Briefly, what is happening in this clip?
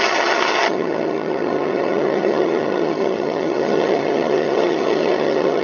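Hometics travel clock's built-in soothing sounds playing loudly through its small speaker.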